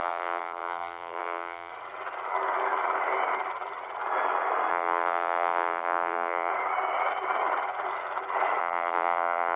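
The Chinese 'Firedrake' jammer's signal on 9970 kHz shortwave, jamming Radio Free Asia, heard through an XHDATA D-219 portable radio's speaker. It is a dense hissing noise with a steady low tone in it, dipping in strength a couple of times and swelling back.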